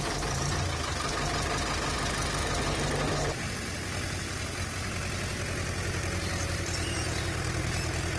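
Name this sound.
tractor engine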